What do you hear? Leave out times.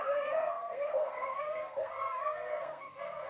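A pack of hunting beagles baying and yelping with many voices overlapping, the sound of the pack in full cry running a rabbit. The baying goes on almost without pause.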